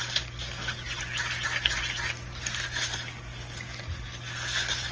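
A wooden craft stick stirring and scraping glitter-filled resin in a mixing cup: faint, irregular scraping and swishing.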